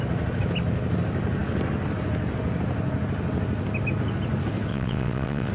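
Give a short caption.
Ducklings peeping now and then in short high notes while pecking at grain, with small clicks of bills on the feed, over a steady low hum.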